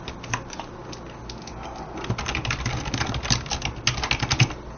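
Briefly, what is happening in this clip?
Typing on a computer keyboard: a few scattered keystrokes.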